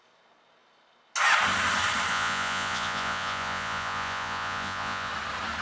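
A 1982 Honda CB900 Custom's air-cooled inline-four engine starting: it catches suddenly about a second in, then settles into a steady idle.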